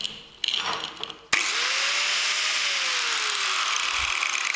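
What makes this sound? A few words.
angle grinder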